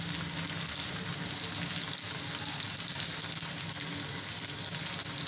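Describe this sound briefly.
Shell pasta with egg and onion frying in a pan on the stove: a steady sizzling hiss with scattered small crackles and pops.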